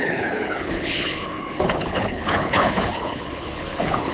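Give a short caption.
Peterbilt front-loader garbage truck with a McNeilus body at work: its diesel engine revs up and down to drive the hydraulics, with a whine that rises and falls in pitch.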